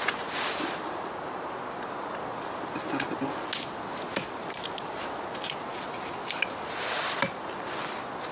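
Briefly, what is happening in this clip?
A knife working dry sticks into kindling.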